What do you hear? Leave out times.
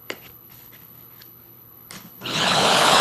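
A few soft handling clicks.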